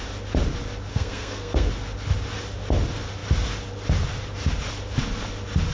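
Foley footsteps: shoes stepping in place on a wooden board, matched to a man walking, about two dull steps a second with every other step louder. A faint steady hum runs underneath.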